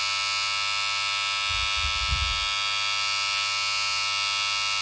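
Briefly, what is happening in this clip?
Kemei KM-1931 hair trimmer's motor and T-blade running with a steady buzz, at about 4,770 rpm.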